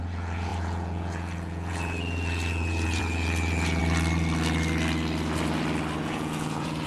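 Propeller airplane engine drone, a steady low hum with even overtones, with a thin whistle slowly falling in pitch around the middle.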